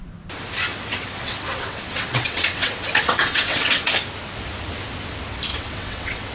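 Plastic drink bottle being handled and its cap twisted open: a quick run of small clicks and crackles about two and a half to three and a half seconds in, over a faint steady room hum.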